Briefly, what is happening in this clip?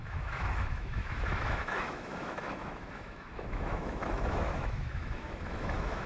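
Wind buffeting the microphone during a fast downhill run on snow. Under it, the hiss of edges carving through packed snow swells and fades with each turn.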